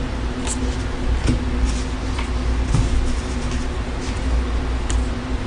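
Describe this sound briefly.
Panini Mosaic football cards flicked and slid one at a time through a stack held in the hand, making scattered light clicks and swishes over a steady low hum.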